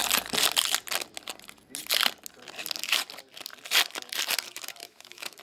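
Foil trading-card pack wrapper being torn open and crinkled by hand, in irregular bursts of rustling crackle.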